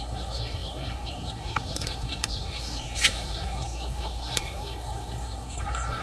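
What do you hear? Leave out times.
Outdoor background with birds chirping now and then over a steady low rumble.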